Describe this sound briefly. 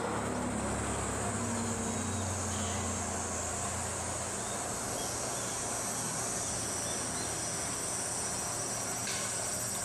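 Kanto Railway KiHa 2400-series diesel railcar idling at the platform, a steady low engine hum, with insects buzzing high in the background.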